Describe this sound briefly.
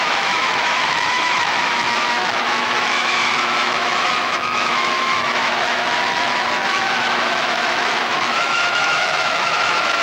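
Crowd at an indoor basketball game: a loud, steady din of many voices shouting and cheering.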